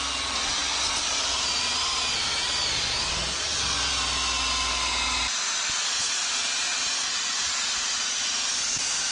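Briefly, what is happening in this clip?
A handheld cordless power tool running steadily while pressed against old log walls, abrading the weathered wood surface.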